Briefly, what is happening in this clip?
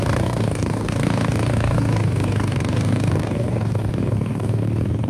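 Motorcycle engine running steadily with an even low hum, heard from on board the bike.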